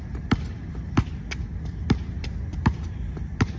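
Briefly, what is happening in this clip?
Basketball being dribbled on an asphalt court.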